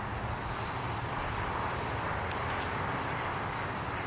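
Steady outdoor background rumble with a light hiss, with no distinct event and only a couple of faint ticks.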